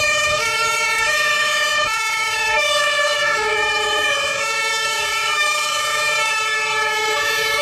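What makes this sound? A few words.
fire engine siren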